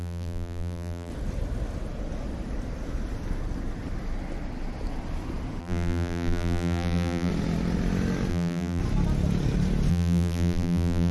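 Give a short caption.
City street ambience: road traffic running past.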